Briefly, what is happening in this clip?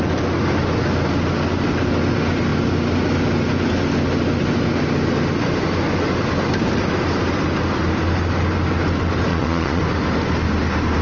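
Truck's diesel engine running and road noise heard inside the cab while driving at speed.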